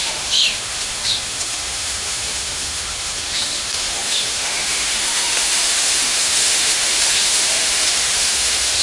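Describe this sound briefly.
Steady hiss of falling or running water, with short, high bird chirps now and then.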